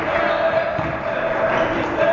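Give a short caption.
Basketball dribbling and bouncing on a hardwood gym floor during play, with indistinct voices of players and spectators, all echoing in a large gym hall.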